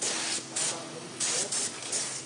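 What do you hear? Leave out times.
Compressed-air paint spray gun spraying flat black single-stage acrylic urethane paint: a steady hiss that cuts off and restarts many times as the trigger is released between passes. A steady low hum runs underneath.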